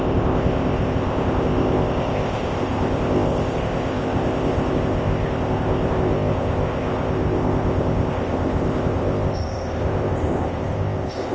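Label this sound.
train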